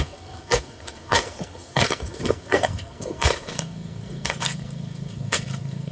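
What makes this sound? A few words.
wood striking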